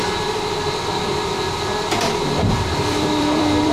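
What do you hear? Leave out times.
Inside a tram: a steady electrical hum and ventilation noise.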